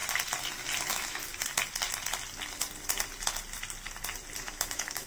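Curry leaves and dried red chillies sizzling in hot sesame oil in a clay pot, a steady hiss with many scattered crackles and pops. The sizzle slowly dies down as the oil settles.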